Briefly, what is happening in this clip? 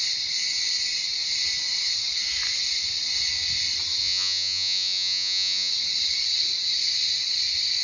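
Chorus of cicadas: a steady, unbroken high-pitched buzz.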